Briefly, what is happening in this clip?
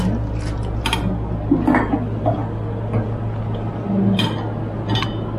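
Scattered sharp clicks and light clinks as stainless-steel mixer-grinder jars and their plastic lids are handled and fitted, over a steady low hum.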